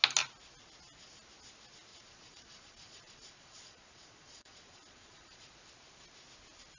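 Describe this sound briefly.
Derwent Inktense watercolour pencil scribbling on journal paper.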